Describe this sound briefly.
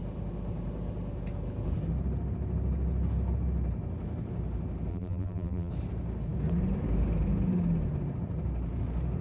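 Route bus engine and road noise heard from inside the passenger cabin.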